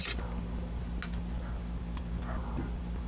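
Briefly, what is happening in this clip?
Scattered metallic clicks and clinks of hands working at a mini metal lathe's compound slide and quick-change tool post, setting the compound to an angle for taper turning, over a faint steady low hum.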